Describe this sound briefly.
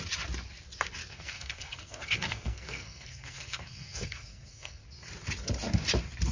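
Shar-pei puppies scuffling and play-wrestling, their paws scrabbling and tapping on wooden boards in many small clicks and knocks.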